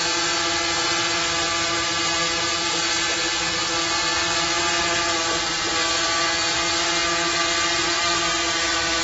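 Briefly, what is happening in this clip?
Iconic X quadcopter's four DYS D4215 650kv brushless motors spinning 10-inch propellers in steady flight: an even, multi-toned buzzing whir that holds its pitch.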